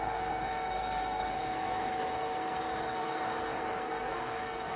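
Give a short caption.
Soraluce TR 2-2000 radial drill running steadily, its spindle motor and head gearbox giving an even hum with a few constant pitched tones over it.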